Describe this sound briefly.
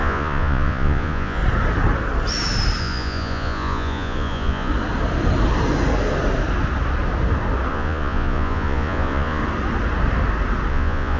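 Steady road-traffic noise with a low rumble underneath.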